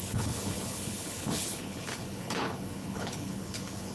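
Metal clinks from a socket and loosened case nuts on a Volkswagen air-cooled engine case, five sharp ones, the loudest about two and a half seconds in. Under them runs a steady hiss that drops in level about two seconds in.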